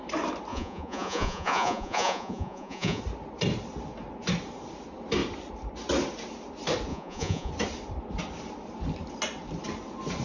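A broom swept across a floor in short strokes, an irregular series of scrapes and light knocks about one every half second to second.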